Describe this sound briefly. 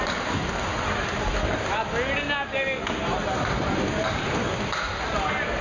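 Candlepin bowling alley: balls rolling on the wooden lanes and sharp clacks of balls hitting the thin pins, over the steady chatter of bowlers.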